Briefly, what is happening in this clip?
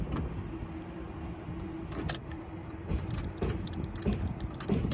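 Metal hand tools clicking and clinking against the brass service valve of a mini split outdoor unit as it is worked with a wrench, with low rumbling handling and wind noise on the microphone.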